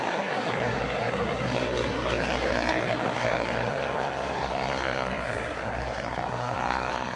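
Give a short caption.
Honda CB 300R single-cylinder race motorcycles running at speed on the circuit, a pack of engines heard faintly, their pitch rising and falling.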